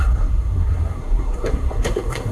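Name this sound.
cassette deck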